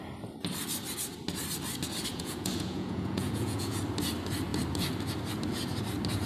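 Chalk writing on a chalkboard: a run of quick scratchy strokes with a few sharper taps as the chalk meets the board.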